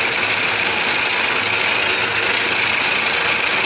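Chocolate-factory tapping machine vibrating trays of freshly filled chocolate moulds to shake the air bubbles out of the chocolate: a loud, steady vibration noise.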